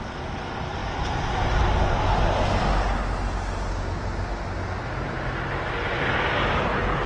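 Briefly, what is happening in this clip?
Sur Ron Light Bee electric dirt bike riding over wind and road noise.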